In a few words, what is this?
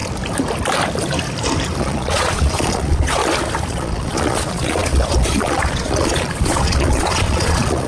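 lake waves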